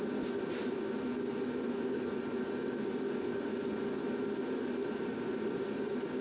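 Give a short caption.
Forced-air torpedo heater running steadily: a constant rushing blower hum.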